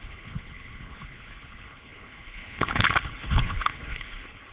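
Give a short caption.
Whitewater rushing past a kayak, heard from a camera mounted on the kayak's deck.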